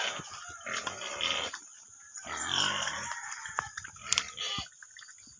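A pig eating wet slop from a tire feeding trough, slurping and chewing in several bouts with short pauses between them.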